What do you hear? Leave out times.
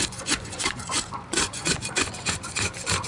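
Knife blade scraping the scales off a whole barracuda on a wooden chopping block.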